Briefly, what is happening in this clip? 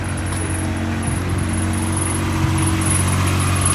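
A motor runs with a steady, low, even hum that grows slowly louder.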